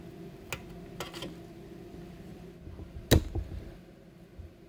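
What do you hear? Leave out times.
Hand cutters snipping pieces off a laptop's plastic-and-metal case part. There are sharp snaps.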